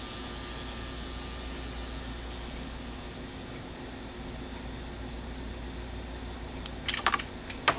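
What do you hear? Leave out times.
Low-voltage, high-current transformer rebuilt from a microwave-oven transformer, humming steadily under load as it drives heavy current through a coil of thin wire until the wire glows red-hot.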